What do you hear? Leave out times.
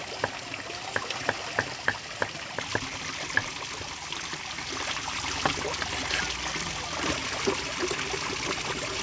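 Steady trickling water.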